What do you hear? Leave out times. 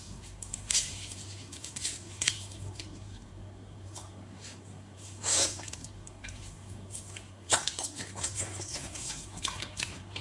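Raw soy-marinated shrimp being peeled by hands in plastic gloves.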